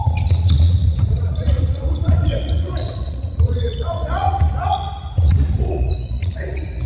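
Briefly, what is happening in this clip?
A basketball bouncing on a hardwood gym floor during game play, with players' and onlookers' voices calling out indistinctly, echoing in the large gym.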